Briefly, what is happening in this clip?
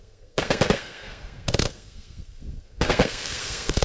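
A 70-shot compound firework cake firing in rapid succession.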